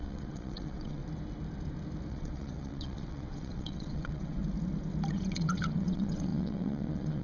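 Small drips and splashes of aquarium water, scattered, with a cluster of sharp drips about five seconds in, over a steady low hum.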